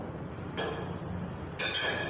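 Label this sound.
boiler repair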